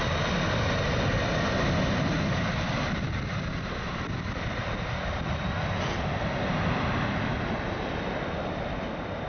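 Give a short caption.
Airbus A310's jet engines spooling up.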